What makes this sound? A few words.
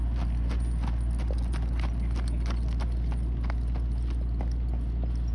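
horse hooves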